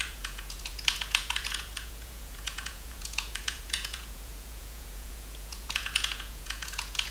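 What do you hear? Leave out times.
Computer keyboard typing in quick runs of keystrokes broken by short pauses, over a faint steady low hum.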